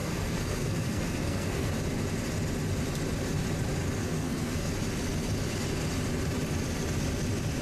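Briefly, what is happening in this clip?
Steady road and engine noise heard from inside a moving vehicle.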